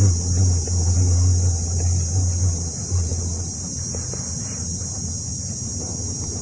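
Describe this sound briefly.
Outdoor insect chorus: a continuous, even, high-pitched shrill buzz.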